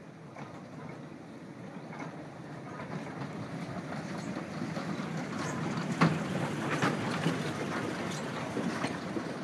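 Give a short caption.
Small diesel shunting locomotive and coach passing close at low speed.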